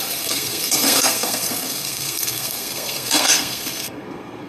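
Paneer and vegetables sizzling in hot oil in a steel kadhai while a steel ladle scrapes and clinks against the pan, loudest twice: about a second in and again about three and a half seconds in. The sizzling cuts off suddenly near the end.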